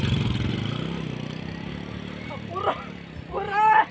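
A small motorcycle's engine running as it pulls away and fades into the distance. Near the end, a person gives two short shouted calls, the second the loudest sound.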